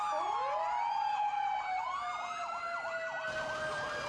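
Several fire truck sirens sounding at once: a slow wail gliding down and then back up in pitch, over a fast yelp of about four sweeps a second. A rush of noise joins about three and a half seconds in.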